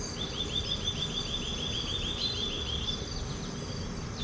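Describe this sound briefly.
Forest ambience: several songbirds singing in quick runs of chirps, one after another, over a steady high whine and a low rumble.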